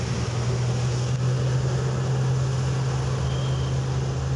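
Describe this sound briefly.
Road traffic: heavy trucks, a cement mixer among them, with their engines running low and steady as they work round a steep bend, while motorcycles and cars pass.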